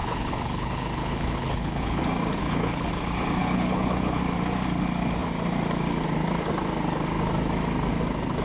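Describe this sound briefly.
A vehicle's engine running on the move.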